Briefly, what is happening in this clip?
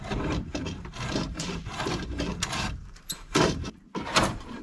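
A knife blade drawn along a wooden roof pole in quick, irregular scraping strokes, shaving the wood.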